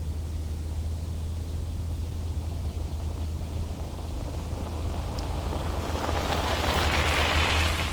Berlin Wall of Sound, Marienfelde border 080909
Berlin, Germany